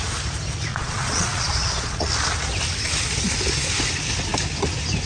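Machete cutting and trimming a sugarcane stalk: faint rustling of the cane leaves with a few light knocks, and two sharper cracks near the end.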